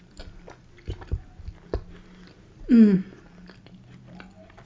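A person chewing a soft mouthful of pie and mash with lips closed: quiet wet mouth noises and small clicks. About three seconds in comes a short voiced 'mmm' that falls in pitch, the loudest sound.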